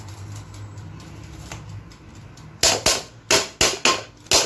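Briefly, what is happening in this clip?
A garlic clove being grated on a metal hand grater over a stainless steel colander.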